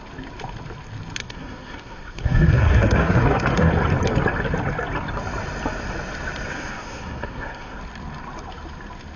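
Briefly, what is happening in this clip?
Underwater sound of a scuba diver's exhaled breath bubbling out of the regulator.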